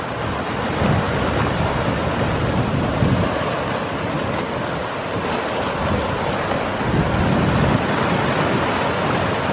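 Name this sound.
sea waves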